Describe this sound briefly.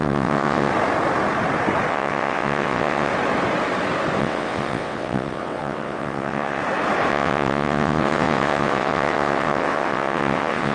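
Surf washing on the beach and wind on the microphone, swelling and easing a few times, with a toy RC monster truck's small electric motor whirring as it drives over the wet sand.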